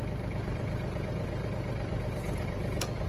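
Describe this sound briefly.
Tractor engine idling steadily, with occasional light metal clinks as the sickle bar mower's hitch links and pins are handled.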